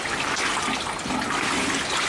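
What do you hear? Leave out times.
Daikon radishes being washed by hand in a shallow tub of water: irregular splashing and trickling as they are rubbed, turned and lifted in the water.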